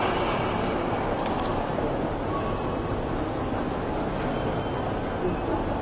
Berlin, Friedrichstr., bookstore - christmas bookstore
surprisingly less crowded bookstore, about 2h before closing time
(Sony PCM D50)